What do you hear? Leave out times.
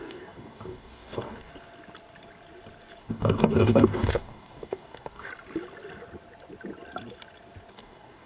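Water surging and gurgling around an underwater camera in shallow, wind-chopped water: irregular sloshing rushes with scattered clicks.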